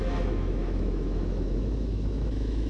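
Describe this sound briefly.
Single-cylinder four-stroke KTM motorcycle engine running steadily at road speed, heard from onboard with a heavy low rumble of wind on the microphone.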